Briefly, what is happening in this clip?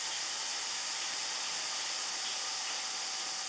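Steady running of a large rotating konpeito pan: an even machine hum with a constant hiss as granulated sugar pours into the turning steel pan, with a few light ticks.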